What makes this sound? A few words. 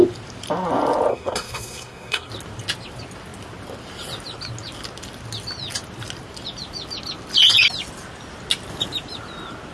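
chicken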